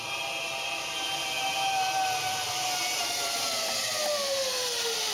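Zip-line trolley pulleys running along a steel cable with a steady whine over a hiss. The pitch sinks gradually through the second half as the rider travels away down the line.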